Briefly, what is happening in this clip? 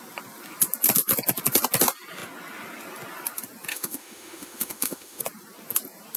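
Typing on a computer keyboard: quick runs of keystroke clicks in three bursts, with short pauses between.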